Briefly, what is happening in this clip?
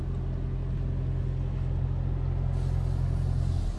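Automatic car wash machinery heard from inside the car.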